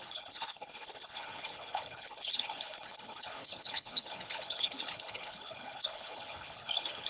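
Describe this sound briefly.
A group of kolibri ninja sunbirds singing together: rapid, high-pitched chirps and trills, often overlapping.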